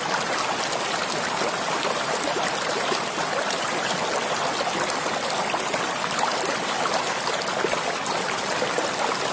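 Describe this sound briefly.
A steady, even rushing hiss with faint scattered ticks, unchanging throughout.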